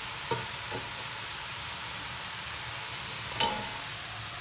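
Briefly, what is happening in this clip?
Vegetables and freshly added sliced mushrooms sizzling steadily in a hot frying pan.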